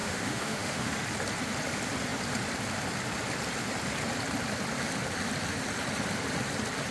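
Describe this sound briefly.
Mountain stream rushing over rocks in a steady wash of water.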